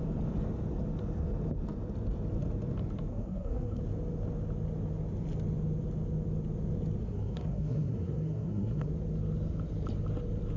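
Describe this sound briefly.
Boat motor running steadily with an even, low hum, the boat under way.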